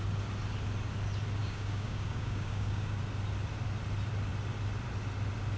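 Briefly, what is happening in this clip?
A steady low hum under a constant rushing background noise, unchanging throughout.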